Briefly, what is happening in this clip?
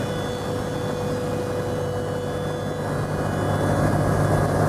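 Single-engine light aircraft's piston engine and propeller running steadily, heard from inside the cockpit with a rush of wind noise.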